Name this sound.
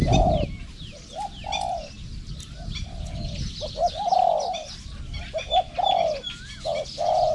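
dove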